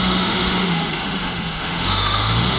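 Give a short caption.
Kubota M6040 tractor's diesel engine working under load through deep mud and water, its revs rising and falling again and again as the driver pushes on.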